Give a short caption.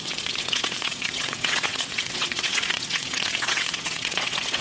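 Pieces of sea bass, scales left on the skin, frying in hot oil in a stainless steel pan: a steady, dense sizzle full of small crackles as the scales crisp.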